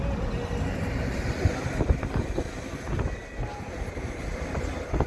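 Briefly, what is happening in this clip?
Car driving, with steady road and engine rumble heard inside the cabin.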